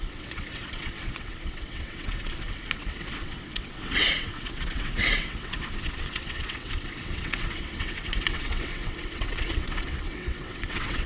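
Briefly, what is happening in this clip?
Mountain bike rolling fast downhill on a gravel track: steady crunch and rumble of the tyres on the gravel, with wind on the microphone.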